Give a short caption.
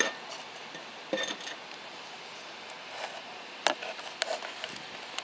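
A handful of sharp, irregularly spaced clinks and taps on an upturned glass tumbler.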